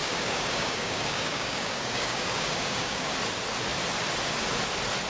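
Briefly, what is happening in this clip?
Whitewater of a mountain creek rushing over rocks, a loud steady rush of water.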